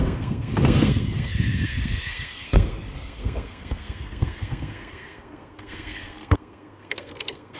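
BMX bike tyres rumbling over wooden ramps, with one hard landing thump about three seconds in; the rolling then fades, and a sharp click and a run of quick clicks come near the end.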